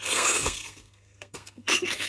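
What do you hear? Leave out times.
Electric radio-controlled car with a brushless motor, driven in several short bursts of throttle with a drill-like whine.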